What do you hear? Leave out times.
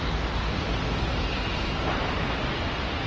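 Steady wind rumble on the microphone over a distant background hum.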